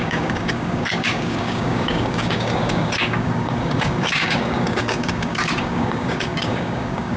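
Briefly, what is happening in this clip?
Knife scraping a stick of fatwood (resin-rich pine) to shave off fine dust and curls.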